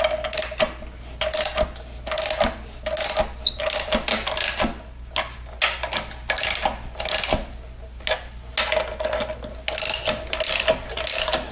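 Ratchet wrench and socket tightening the bolts of a tractor's brake cover, the pawl clicking in short runs as the handle swings back and forth, a run every second or so with a faint ring under the clicks.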